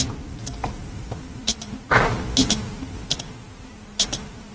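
Computer mouse clicking: about half a dozen faint, separate clicks spread out with pauses between them.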